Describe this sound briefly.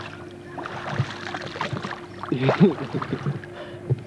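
Splashing of legs wading through knee-deep water, coming in a few bursts.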